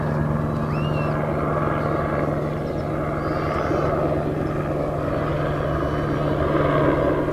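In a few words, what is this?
toy train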